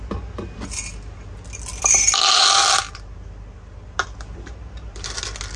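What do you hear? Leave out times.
Hard candies clinking and rattling in several short bursts.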